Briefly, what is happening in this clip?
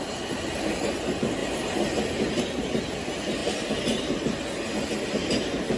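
R160 New York City subway train passing through a station without stopping.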